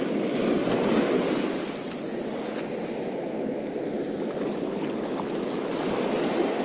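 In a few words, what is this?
ocean surf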